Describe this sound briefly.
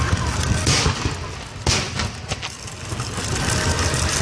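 Aerial fireworks shells bursting.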